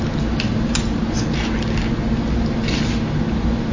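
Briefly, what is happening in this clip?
Close-up eating and handling sounds at a table: scattered small clicks, crinkles and mouth noises as a paper packet and a piece of fried food are handled.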